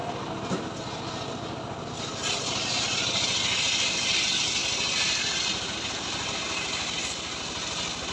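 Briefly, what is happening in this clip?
Engine-driven homemade circular saw running steadily.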